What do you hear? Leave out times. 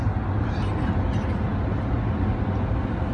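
Steady road and engine noise of a moving car, heard from inside the cabin, with a constant low hum.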